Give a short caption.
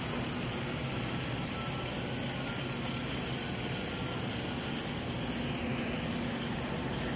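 Loud, steady din of sheet-metal shop machinery and ventilation, a continuous rush of noise with a faint hum underneath.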